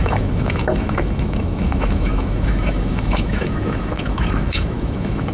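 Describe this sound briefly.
Close-miked chewing of grilled wagyu picanha steak.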